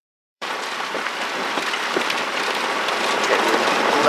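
Vehicle on a rough dirt road: a steady rushing noise with scattered rattling clicks, starting about half a second in after silence.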